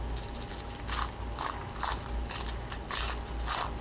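Crinkling of thin white wrapping as a small wrapped item is unwrapped by hand, in about five short rustling bursts over a faint low hum.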